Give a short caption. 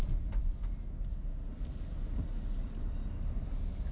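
Steady low rumble inside a car driving slowly on a wet road.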